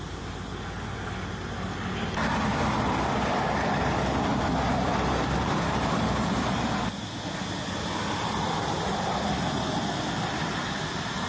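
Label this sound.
car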